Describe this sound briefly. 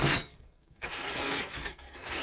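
Zebra-type roller blind being raised, its mechanism rattling in four separate pulls.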